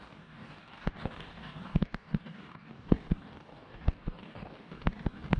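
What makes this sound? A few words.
water splashing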